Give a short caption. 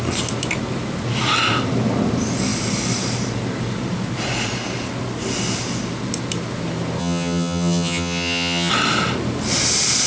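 A person breathing through the nose close to the microphone.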